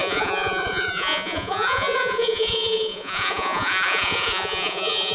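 Young children's voices speaking and chanting, high-pitched and continuous.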